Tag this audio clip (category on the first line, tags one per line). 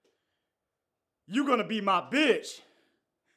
Speech > Solo speech
combat
enemy
fighting
gasp
goon
Henchman
punch
thug